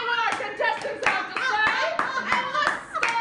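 Several sharp hand claps at uneven intervals over high-pitched voices talking.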